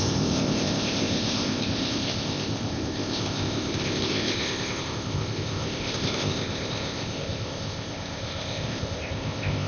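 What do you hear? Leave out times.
Norfolk Southern diesel locomotives, including the Norfolk & Western heritage GE ES44AC 8103, passing at track speed on a freight train.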